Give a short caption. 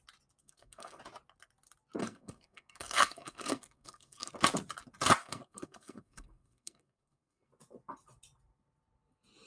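Plastic wrapper of a Prizm basketball card pack being torn open and crinkled.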